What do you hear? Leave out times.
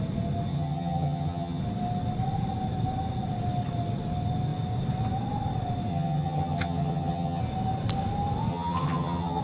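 Rainstorm wind and rain making a steady low rumble on the microphone. Over it a thin whistling tone wavers irregularly up and down without a break, with a faint steady high whine beneath.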